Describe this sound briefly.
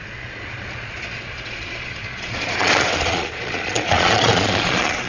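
Battery-powered Trackmaster toy train running on plastic track.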